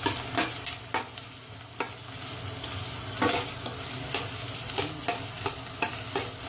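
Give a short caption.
Onion, garlic and ginger frying in oil in a stainless steel pot, with a steady sizzle. Metal utensils clink and scrape against the pot at irregular intervals as the pieces are stirred.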